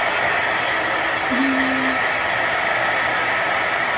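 Handheld hair dryer running steadily, a continuous even rush of blown air drying wet chalk paste.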